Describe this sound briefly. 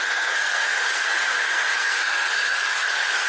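An N700-series Shinkansen bullet train passing close by at speed.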